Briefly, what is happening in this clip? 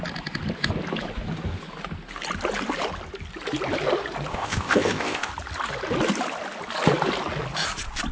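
Kayak paddling: the blades dip and splash in a steady rhythm.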